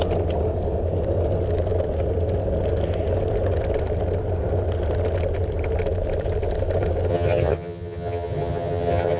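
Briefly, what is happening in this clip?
Steady rumble of a gravel bike rolling over a dirt and grass trail, picked up through a GoPro mounted on the handlebar stem cap, so the tyre and trail vibration comes through strongly.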